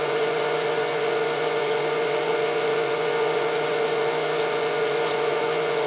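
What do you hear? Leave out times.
Industrial sewing machine's electric motor humming steadily.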